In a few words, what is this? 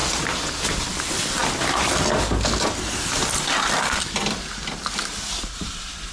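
handling noise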